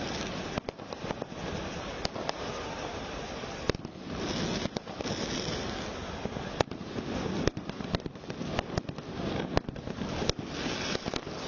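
Fireworks on a burning Ravana effigy going off: spark fountains rush continuously, with many sharp firecracker bangs that come faster in the second half.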